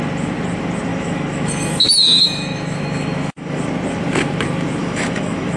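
Referee's whistle blown once, a short trilling blast about one and a half seconds in, just after the last seconds of the bout's countdown run out, over the steady murmur of a large crowd. The sound cuts out briefly past the middle.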